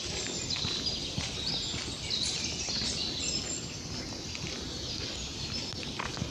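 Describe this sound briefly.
Footsteps on a gravel forest path.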